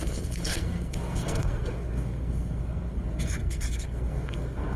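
Felt-tip marker writing on a small paper card in a few short, scratchy strokes.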